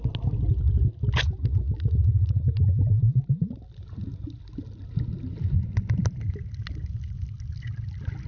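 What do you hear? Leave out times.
Muffled underwater sound picked up by a submerged camera: a steady low rumble of moving water.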